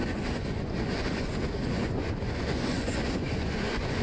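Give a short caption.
An express train passing at speed on the adjacent track, close alongside a moving train. It makes a loud, steady rush of air with a rapid clatter of coach wheels over the rail joints, heard from the open door of the moving coach.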